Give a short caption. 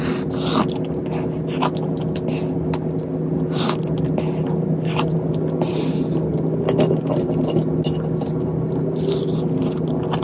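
Chewing of food with scattered clicks and taps of a metal spoon and chopsticks against the dishes, over a steady low hum.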